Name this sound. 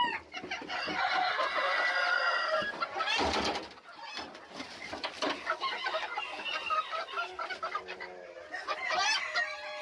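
chicken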